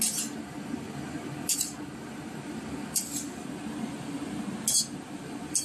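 A metal spatula scrapes a kadai five times, about every second and a half, while masala with tomato, turmeric and whole green chillies is stirred in hot oil. A steady low hum runs underneath.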